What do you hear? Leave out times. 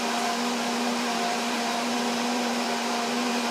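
High-speed countertop blender running, puréeing a green smoothie of kale, fruit and nut milk.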